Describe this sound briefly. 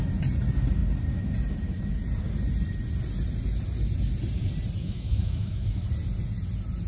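Freight cars (tank cars and covered hoppers) rolling past close by.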